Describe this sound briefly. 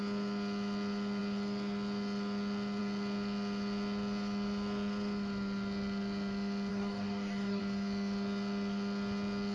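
Johnson 15 hp outboard motor running steadily at high speed, driving an inflatable boat.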